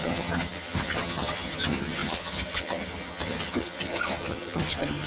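Mountain bike on a rough dirt trail: irregular sharp clicks and knocks from the bike over a steady hiss.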